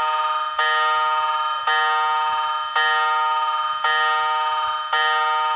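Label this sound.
crossing bell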